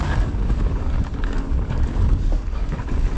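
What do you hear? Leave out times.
Riding noise from an e-mountain bike descending a rocky trail: wind buffeting the camera microphone, with scattered clicks and rattles from the bike and the trail.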